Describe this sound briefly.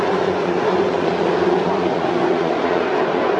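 V8 engines of NASCAR Whelen Euroseries stock cars running at racing speed past the straight, several cars overlapping in one loud, steady engine note.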